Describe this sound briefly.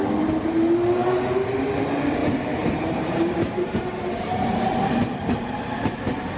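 Nankai 2000-series electric train pulling out and accelerating: its inverter-driven traction motors whine, climbing in pitch in several steps, over the rumble of the cars and the clack of wheels over rail joints.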